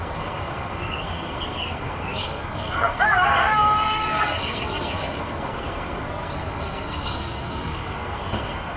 Mountain blvd. Oakland - MBLVD ambience
last of the recordings from Mountain blvd.
Oakland, CA, USA